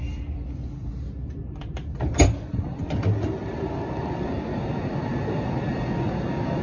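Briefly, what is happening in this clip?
Commuter train standing in an underground station, its equipment giving a steady hum and rushing noise.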